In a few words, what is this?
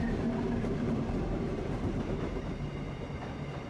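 freight train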